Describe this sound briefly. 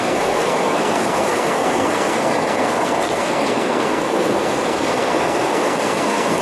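Freight train cars, including a long string of tank cars, rolling past close by: a steady, loud rumble and clatter of steel wheels on the rails that never lets up, with a faint steady tone riding above it.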